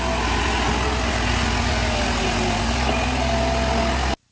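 Caterpillar excavator's diesel engine running steadily under work, a deep even drone, which cuts off suddenly a little before the end.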